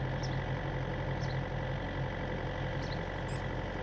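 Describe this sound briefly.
A steady engine hum, like a motor idling, running unchanged throughout.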